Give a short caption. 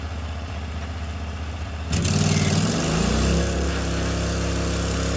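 Engine of a Norwood HD36 portable bandsaw sawmill running steadily as the saw head is pushed along a log.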